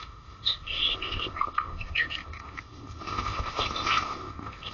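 Young chickens dust-bathing in loose soil: a string of short, rising peeping calls and soft clucks, over the rustle of feathers and dirt as the birds wriggle and flap.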